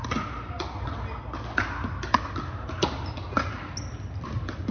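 Pickleball rally: a plastic ball struck back and forth with paddles, a string of sharp pocks about two-thirds of a second apart, ringing in a large gym hall.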